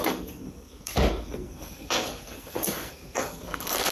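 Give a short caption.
A cookie packet's plastic and foil wrapping crinkling as it is opened and handled, with a paper bag rustling.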